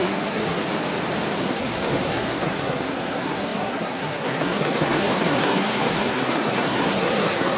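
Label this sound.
ocean waves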